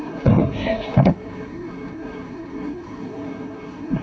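Hot-air rework station blower running with a steady, even hum. Two short knocks from the board being handled come about half a second in, and a faint one near the end.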